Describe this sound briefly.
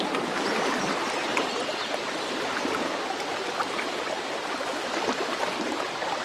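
Lake water lapping at the shore: a steady, dense patter of small splashes and trickles.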